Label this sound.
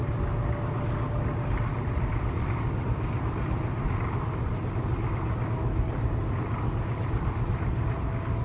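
diesel locomotive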